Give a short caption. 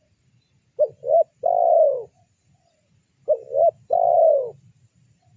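Spotted dove cooing.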